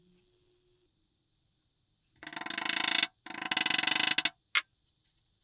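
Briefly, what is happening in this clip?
Flush trim saw cutting wooden plugs flush with a cedar board.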